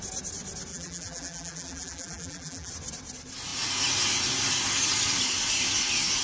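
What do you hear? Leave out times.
Octagonal wooden knife handle sanded by hand on a sheet of sandpaper laid flat.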